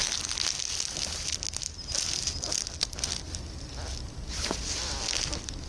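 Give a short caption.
A black leather combat boot crushing a snack bar in its plastic wrapper underfoot.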